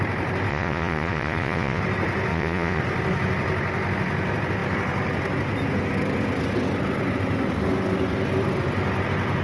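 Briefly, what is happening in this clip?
Ford 6600 tractor's three-cylinder diesel engine running steadily while slashing grass, with a steady whine over the engine drone.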